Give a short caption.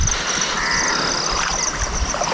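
Water sloshing and splashing as a person wades through shallow, muddy floodwater with a fine-mesh fishing net, with a few short, sharp splashes along the way. Insects chirp steadily in the background.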